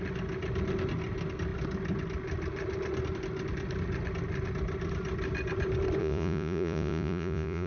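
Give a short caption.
Boat engine running steadily at low revs: a constant low rumble with a steady hum above it.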